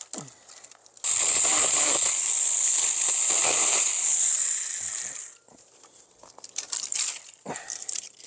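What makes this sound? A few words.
chainsaw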